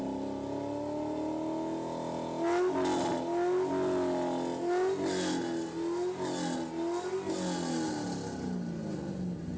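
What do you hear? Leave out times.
A C6 Corvette's LS2 V8 barks out through its quad-tip exhaust in a series of short throttle blips. Each blip sends the pitch up and straight back down, and the engine settles into a lumpy idle in between.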